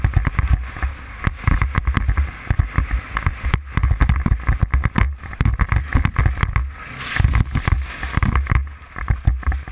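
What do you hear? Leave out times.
Arctic Cat 500 ATV ridden over gravel and dirt trails, its engine running under heavy wind buffeting on the action camera's microphone.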